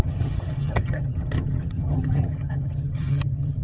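Low, steady rumble of a minivan driving slowly, heard from inside the cabin, with a few sharp clicks and faint voices over it.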